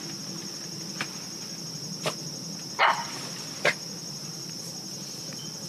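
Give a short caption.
Steady high-pitched chirring of insects throughout, with scattered light clicks and rustles from a pop-up tent's fabric and poles being handled.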